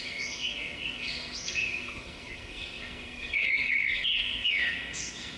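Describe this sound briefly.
Small birds chirping in quick runs of high notes, again and again, with a few knocks and clatters from household items being moved around a kitchen counter.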